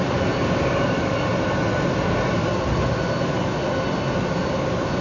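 Pneumatic tube system running: the steady hum and rush of air in the tubing, with a few held tones, and a faint high whistle about two and a half seconds in.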